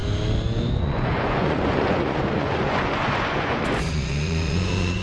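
Triumph Daytona 675R's inline three-cylinder engine pulling, its pitch rising. From about a second in, a loud rushing noise covers it for about three seconds and cuts off suddenly. After that the engine is heard again, rising steadily in pitch as the bike accelerates.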